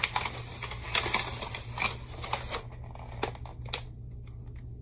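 Yellow wrapping paper rustling and crinkling as hands fold it back from the contents of a stationery box, dying down after about three seconds.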